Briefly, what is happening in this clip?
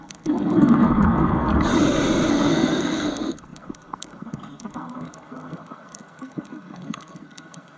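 Scuba diver's breathing underwater.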